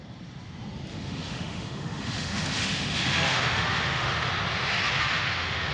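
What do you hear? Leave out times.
Airbus A320 jet engines as the airliner rolls out along the runway after touchdown.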